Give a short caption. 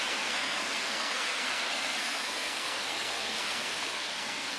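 Steady hiss of rushing water, swelling slightly and easing back over the half minute.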